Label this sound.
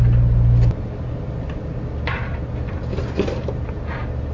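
pliers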